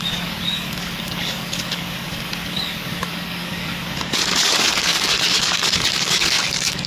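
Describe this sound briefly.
Plastic candy wrapping crinkling and rustling as it is handled, in two spells with scattered clicks between them.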